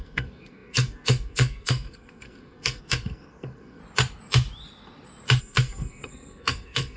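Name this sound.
hammer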